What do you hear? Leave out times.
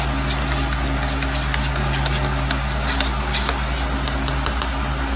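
A steady low hum runs throughout.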